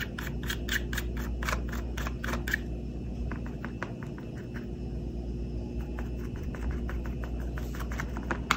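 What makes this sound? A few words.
paintbrush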